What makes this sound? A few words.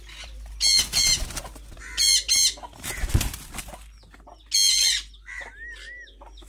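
pigeon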